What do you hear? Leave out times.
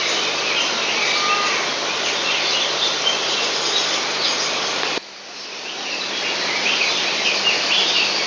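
Small birds chirping over a steady hiss and a low hum.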